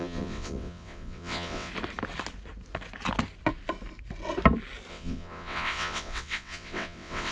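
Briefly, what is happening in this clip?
Plastic food pouch crinkling and rustling in a gloved hand while a cat licks and eats from it.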